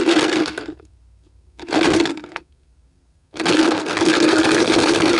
Sound effects > Objects / House appliances
The clatter of ice cubes in a plastic cup. Recorded at a recording studio.
food, restaurant, cold, drink, foley, cup, cubes, kitchen, water, bar, ice, cooking